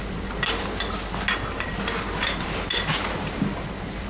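Spoons clinking against small ceramic bowls while eating: several light, separate clinks with a brief ring.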